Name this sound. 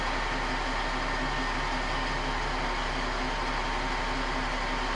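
truck engine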